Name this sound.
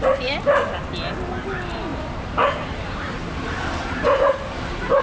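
dog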